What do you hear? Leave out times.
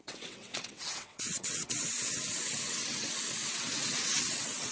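Hose-fed lacquer spray gun hissing as crackle lacquer goes onto a cabinet door: a few short blasts.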